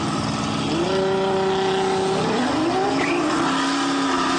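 Nissan GT-R and a classic muscle car launching together off a drag-race start line, engines revving hard as they accelerate away. The engine pitch climbs, drops sharply at a gear change about two and a half seconds in, then climbs again.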